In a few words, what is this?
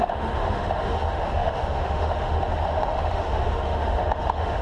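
wind noise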